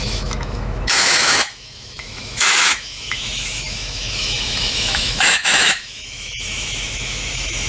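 Compressed-air blow gun blasting through the passages of an antique Briggs & Stratton carburetor body to clean it out: four short bursts of air, the last two in quick succession. A steady hiss comes up near the end.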